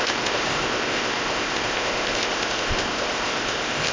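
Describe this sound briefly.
Dry sheet of roasted seaweed (nori) and its plastic zip-top bag being handled, giving scattered crisp crackles and crinkles in clusters.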